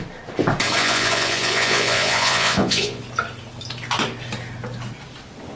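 Water running from a bathroom sink tap for about two seconds, then shut off abruptly, with a few light knocks before and after.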